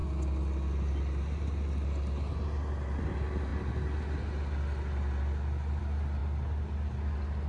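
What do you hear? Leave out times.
Diesel engine of heavy earthmoving machinery running steadily under load.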